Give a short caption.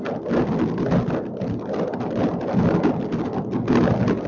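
Hundreds of fireworks going off at once across a city: a dense, unbroken crackle of pops and bangs, with deeper booms among them.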